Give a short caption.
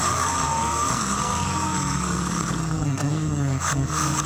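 Motorcycle engine and wind noise while riding. The engine's pitch falls and rises several times as the bike slows and accelerates.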